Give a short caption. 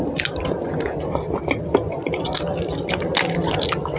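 A person chewing and biting on curry-soaked food, with wet mouth sounds and many sharp, irregular smacks and clicks.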